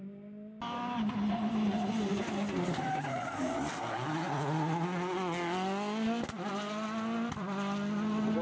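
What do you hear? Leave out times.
World Rally Cars' turbocharged engines revving hard through gear changes in a series of passes, the pitch sweeping down under braking and downshifts and climbing again as they accelerate away.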